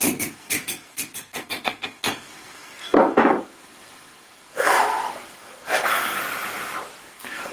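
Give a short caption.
Metal clinks and taps of a ring spanner working a nut welded onto a broken stud in an aluminium saildrive housing, as the stud is worked to free it.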